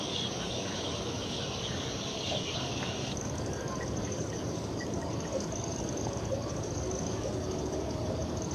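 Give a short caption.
Dense high-pitched chatter of a straw-coloured fruit bat (Eidolon helvum) colony on the wing.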